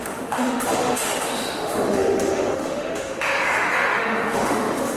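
Table tennis rally: a quick series of sharp clicks as the celluloid/plastic ball is struck by the rubber-faced bats and bounces on the table. A steady rushing noise joins in about halfway through.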